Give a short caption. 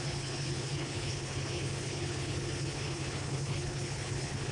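Steady low mechanical hum of running machinery, an even drone with a faint steady tone above it and no change throughout.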